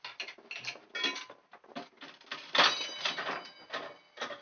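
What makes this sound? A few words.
slot machine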